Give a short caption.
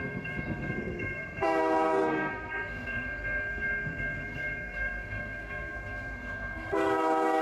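Air horn of an EMD SD75I diesel locomotive sounding for a level crossing: a long blast, a short one.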